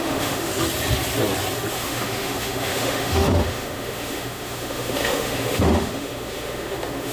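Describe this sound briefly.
Kitchen tap running steadily into a stainless-steel sink.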